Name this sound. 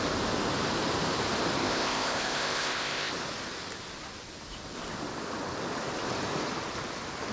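surf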